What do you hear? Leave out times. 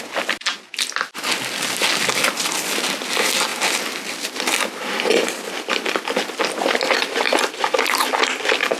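Close-miked biting and chewing of a soft, sugar-dusted, cream-filled donut.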